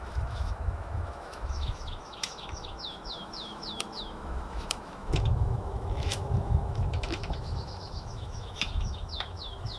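A songbird singing two runs of quick, falling notes, each lasting about two to three seconds, over a low rumble. A few sharp clicks and knocks come through, and the rumble is loudest about halfway through.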